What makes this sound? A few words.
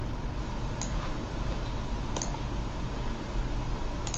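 computer mouse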